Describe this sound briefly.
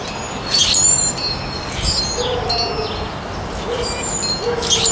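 Wind chimes ringing on and off in irregular clusters, with birds chirping.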